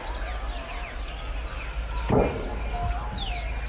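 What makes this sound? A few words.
birds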